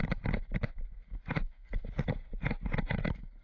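Running footsteps on wet grass with gear rattling, about three to four footfalls a second, over a steady low wind rumble on the microphone.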